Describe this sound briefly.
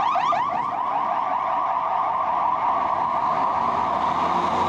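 Vintage tram's steel wheels squealing against curved rails: a steady, high, wavering squeal.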